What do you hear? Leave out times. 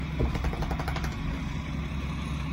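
Tractor engine running steadily, a low drone.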